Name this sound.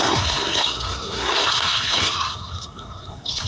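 splashing water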